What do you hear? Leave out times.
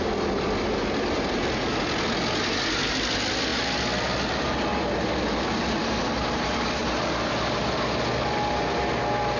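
A lashup of EMD-engined Victorian diesel locomotives (S, T and B class, two-stroke 567 series engines) pulling a container train out under power as the units pass close by one after another. A loud, steady engine drone.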